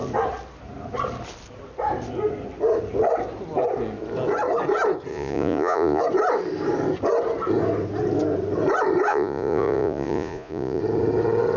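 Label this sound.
dog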